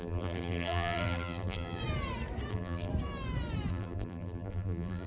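Several voices of players and spectators calling and shouting over one another at a youth baseball game, with a sharp crack and a brief ring right at the start.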